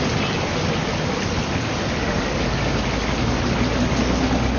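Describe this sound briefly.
Water flowing and splashing steadily into a shallow pond, an even hiss of running water.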